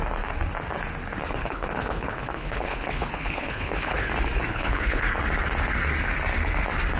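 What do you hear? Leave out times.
Steady rain falling on an open umbrella, heard as a dense, even stream of tiny drop ticks.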